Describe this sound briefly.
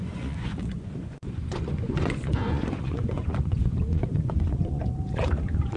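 Small motor boat under way.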